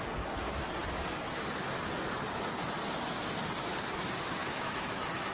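Shallow river water rushing steadily over a rocky riffle.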